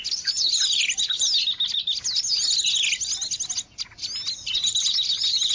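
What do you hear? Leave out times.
Bird-lure (pikat) recording of small songbirds: a dense chatter of high chirps, rapid trills and quick falling whistles, repeating over and over with only brief breaks.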